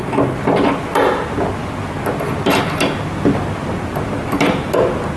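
Brass slotted masses clicking against each other and the weight hanger as they are stacked on: about seven short, light metallic clicks, several in pairs, the loudest about a second in.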